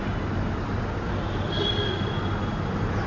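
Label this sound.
ambient noise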